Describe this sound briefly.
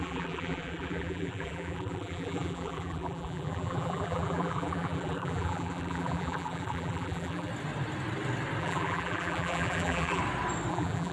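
Street traffic.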